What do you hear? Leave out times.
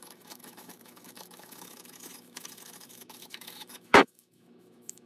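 Hand wire brush scrubbing corrosion off the cast-iron front brake caliper carrier of a Mercedes B-Class W245 where the pads sit, in irregular rasping strokes.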